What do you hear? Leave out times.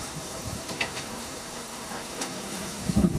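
Nissan Micra K11 four-cylinder petrol engine, heard with the bonnet open, starting on its original HT leads.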